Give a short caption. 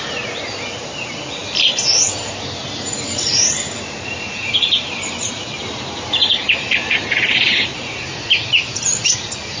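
Birds calling in a forest over a steady background hiss.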